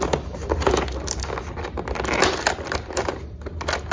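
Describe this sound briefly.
Clear plastic toy-packaging tray crinkling and crackling in irregular bursts as hands pull a small plastic doll's umbrella free of it.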